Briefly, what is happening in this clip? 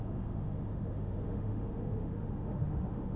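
Steady road and engine noise of a car driving.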